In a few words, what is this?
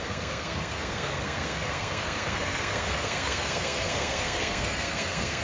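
vehicle splashing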